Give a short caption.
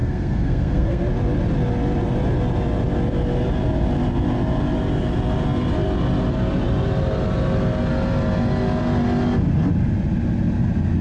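Lifted mud-bog pickup truck's engine running hard as it drives through a mud pit, a steady loud drone.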